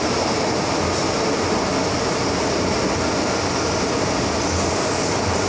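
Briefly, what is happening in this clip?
Hong Kong MTR Island Line M-Train running through a tunnel, heard from inside the carriage: a loud, steady rumble and rush of wheels and running gear, with a few faint humming tones.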